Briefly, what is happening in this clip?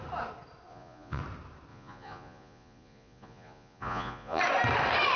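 Basketball bouncing on a sports-hall floor among players' voices in the gym.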